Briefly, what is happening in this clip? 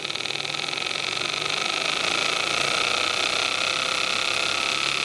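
Graham TVR1A twin-cylinder model steam engine running on live steam and picking up speed as the throttle is opened.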